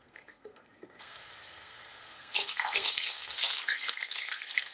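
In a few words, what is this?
deep frying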